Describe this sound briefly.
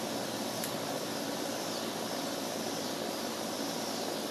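Steady, even running noise of an outdoor air-conditioner condenser unit.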